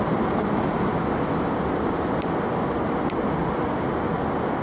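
Class 156 Super Sprinter diesel multiple unit running slowly over pointwork, a steady rumble of its underfloor diesel engine and wheels on the rails. Two short sharp clicks come a little under a second apart around the middle, and the sound cuts off abruptly near the end.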